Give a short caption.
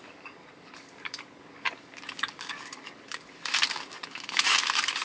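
Close-up chewing of a pizza wrap, with small mouth clicks, and the paper wrapper crinkling as it is handled.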